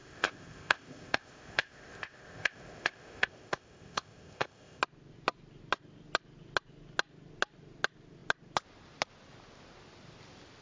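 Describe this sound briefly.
A cleaver striking the top of a PVC pipe to drive it into riverbank mud.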